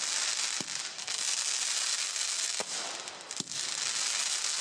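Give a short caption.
Weco Coroner firework battery firing shot after shot.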